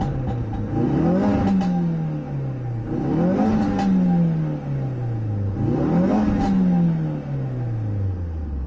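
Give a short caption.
2017 Ford Focus RS's 2.3-litre turbocharged four-cylinder being revved repeatedly while standing still, each rev rising quickly and falling away more slowly. It is heard first from inside the cabin.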